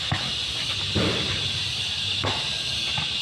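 A basketball bouncing on a hard outdoor court: a few separate bounces, the two loudest about two seconds apart. Behind them is a steady high hiss of insects.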